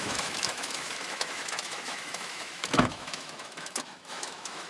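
Hail and heavy rain pelting the car and pavement: a dense patter packed with sharp ticks. A single louder thump comes about three seconds in.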